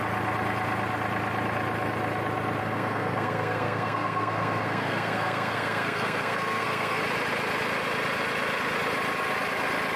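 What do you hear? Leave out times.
David Brown 780 Selectamatic tractor's three-cylinder diesel engine idling steadily.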